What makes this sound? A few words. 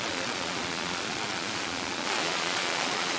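river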